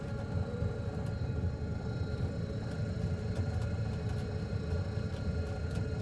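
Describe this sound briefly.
Trawler's diesel engine running steadily with a low drone, with scattered sharp ticks over it.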